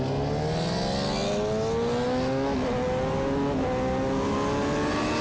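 Sport motorcycle engine pulling hard under acceleration, its pitch climbing steadily with brief breaks about two and a half and three and a half seconds in, over wind rush.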